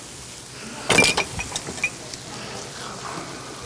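A quick clatter of kitchen utensil clinks and knocks about a second in, followed by a few faint ticks, while an avocado is cut up and worked into a pan.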